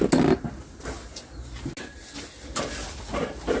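A single sharp knock about a third of a second in, then faint background with a few small clicks.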